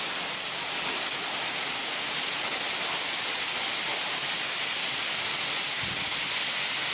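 Torrential rain from a violent desert thunderstorm, a loud steady rush with no letup. A brief low thump about five and a half seconds in.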